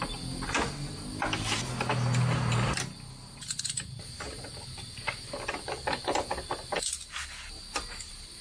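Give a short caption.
Small metallic clicks and clinks of a hand tool working the screws of a Toyota AE86's door striker plate, as the striker is taken off to fit a door stabilizer.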